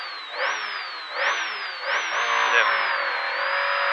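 Škoda 130 LR rally car's rear-mounted four-cylinder engine revving hard as the car launches from a standing start, heard from inside the cabin. Its pitch climbs and falls back about four times in quick succession, with each shift up through the gears, then settles into a steadier, slowly rising pull.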